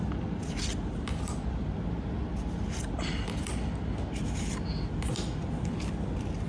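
Trading cards being handled: a few short scrapes and clicks of cards sliding against one another, over steady low room noise.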